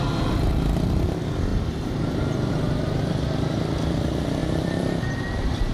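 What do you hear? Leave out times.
A modern light-rail tram running past close by on its rails: wheels rumbling on the track, with thin high tones coming and going.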